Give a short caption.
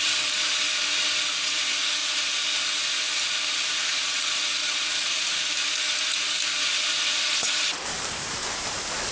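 A steady hiss with a faint hum and a few sharp clicks.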